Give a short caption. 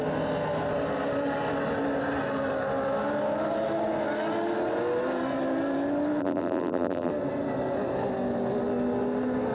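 A field of dwarf race cars running at racing speed on a dirt oval. Several small motorcycle-derived engines overlap, their pitches rising and falling as they accelerate and lift.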